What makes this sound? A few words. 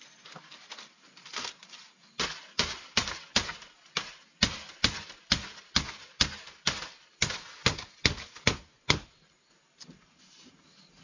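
knocks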